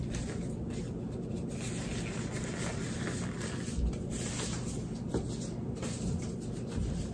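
Disposable exam gloves being pulled onto the hands: faint rubbing and rustling of thin glove material, with a few soft clicks.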